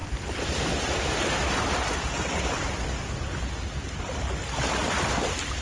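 Small waves washing against the shore, with two swells of hissing wash: a longer one starting about half a second in, and a shorter, louder one near the end. Underneath runs a steady low rumble.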